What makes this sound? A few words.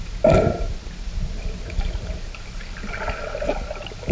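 manatee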